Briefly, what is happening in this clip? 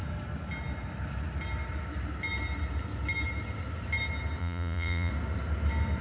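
A slow Union Pacific freight train's lead diesel locomotives, a GE C44ACCTE at the front, rumbling as they approach, growing steadily louder.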